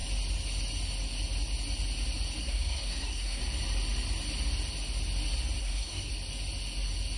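Compressor nebulizer running with a steady, unbroken low drone.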